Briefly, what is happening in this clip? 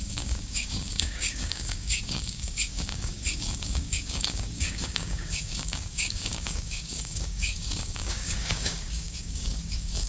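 Wooden reflexology stick pressed and worked back and forth over the sole of a bare foot, skin rubbing against the wood in a continuous stream of fine crackles and small squeaks.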